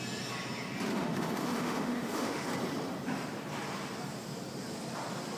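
Steady mechanical din of a locomotive repair shop, with metallic clatter and a few knocks, louder for a stretch about a second in.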